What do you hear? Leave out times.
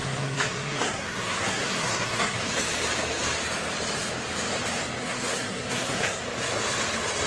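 Covered hopper cars of a freight train rolling past, their steel wheels clacking over rail joints amid steady rolling noise.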